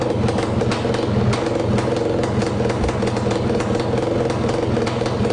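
Yamaha RX-Z's two-stroke single-cylinder engine running loudly at a steady speed through a Proton expansion-chamber exhaust, heard right at the tailpipe, with a rapid crackle over the engine note.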